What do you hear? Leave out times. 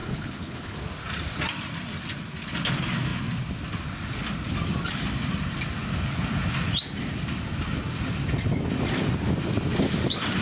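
Train of peat wagons rolling slowly on narrow-gauge field railway track: a steady low rumble with repeated clanks and knocks from wheels and couplings, and several short rising wheel squeals.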